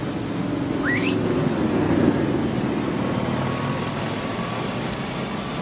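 City street traffic going by steadily, swelling in the middle, with a short rising whistle-like tone about a second in.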